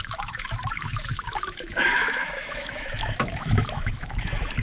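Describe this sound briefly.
River water trickling and splashing as a large peacock bass is lifted out of the water and lowered back in. Water runs off the fish and sloshes around the wading angler.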